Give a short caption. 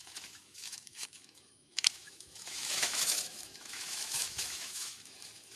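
Grapevine leaves and canes rustling and crumpling as they are handled and stripped during pruning, with a few sharp clicks of hand pruning shears cutting canes.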